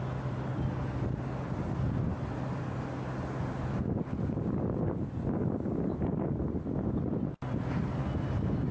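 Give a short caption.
Wind buffeting the microphone in gusts, over a steady low hum.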